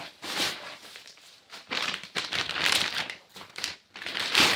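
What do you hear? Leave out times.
Plastic packaging, bubble wrap and a clear plastic bag, crinkling and rustling in several bursts as it is handled.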